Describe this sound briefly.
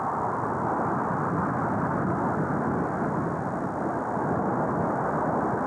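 Jet engine roar from a formation of four Blue Angels A-4 Skyhawks, a steady rushing noise with no distinct tones.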